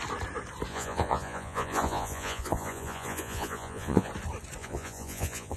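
Wet retriever puppies scrambling out of the water onto a rubber mat: scattered light taps of paws, with a few sharper knocks about three and a half and five seconds in.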